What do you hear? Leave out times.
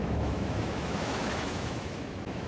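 Ocean surf breaking and washing over shoreline rocks, with wind buffeting the microphone.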